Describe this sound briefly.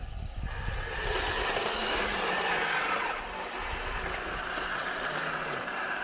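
Radio-controlled Tiger I model tank driving over loose garden soil: the whine of its electric drive motors and gearboxes with its tracks clattering, rising and falling as it moves and turns.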